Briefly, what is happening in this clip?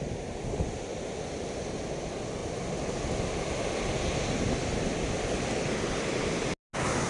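Surf breaking on the shore, a steady rushing wash of waves with wind on the microphone.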